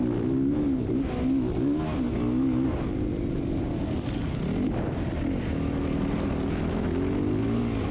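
Competition engine driven hard, close up: the revs rise and fall again and again, about every half second to a second, over steady rushing noise.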